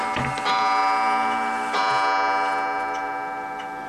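A clock chiming: two strikes about a second and a quarter apart, each ringing out and slowly fading.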